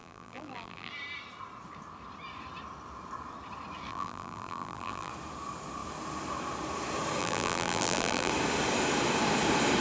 Wedding, Berlin, Germany - Foxes playing!
Foxes make some pretty bloodcurdling sounds. These were out of sight down in the railway cutting, but attracted listeners nevertheless.